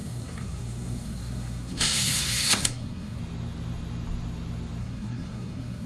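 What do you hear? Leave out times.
A short hiss of compressed air from a shop air hose at the motorcycle tire, cut off by a sharp snap.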